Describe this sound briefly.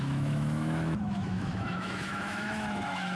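Drift cars sliding through a corner: engines revving up and down at high revs over skidding tyres squealing, across a string of short clips.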